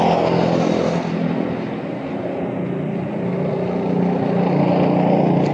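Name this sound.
vehicle engine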